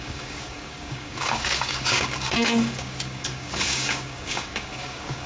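Comic book pages rustling and crackling as the book is handled, a cluster of short papery crackles from about a second and a half to two and a half seconds in, then a few faint ticks, over a low steady room hum.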